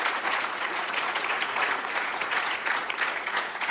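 A crowd applauding, many hands clapping at once in a dense, steady patter.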